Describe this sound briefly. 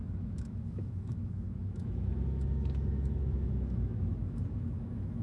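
Road noise heard inside a moving car: a steady low rumble of tyres and engine.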